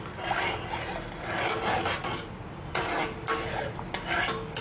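A metal ladle stirs thick sambar in a metal pot, with wet swishing and scraping strokes. The ladle knocks sharply against the pot three times: about three seconds in, half a second later, and near the end.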